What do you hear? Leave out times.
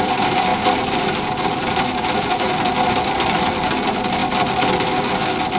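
Light rain falling on the glass of a skylight, heard from the room below: a steady, dense patter of small drops.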